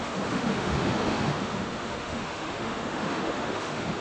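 Steady rush of sea surf, mixed with wind.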